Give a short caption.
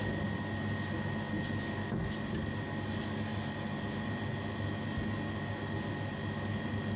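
Wooden rolling pin working pasta dough on a stainless steel counter.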